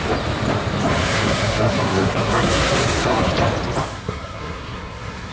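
Beyer-Garratt steam locomotive 6029 getting under way in a cloud of its own steam: a loud hiss of escaping steam broken by irregular exhaust beats, strongest about one and two and a half seconds in. Near four seconds in, the sound drops to a quieter, steady working sound.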